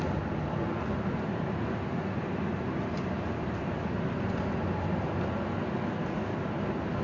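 MAN NL323F Lion's City city bus driving, heard from inside the passenger cabin: steady engine and road noise with a few faint ticks and rattles.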